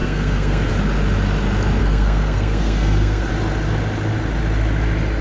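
Steady low outdoor rumble with a faint hum running through it, like traffic or a running motor.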